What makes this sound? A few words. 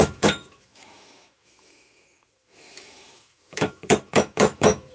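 hammer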